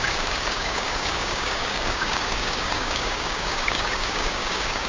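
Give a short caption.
Steady rain falling and splashing into puddles of standing water.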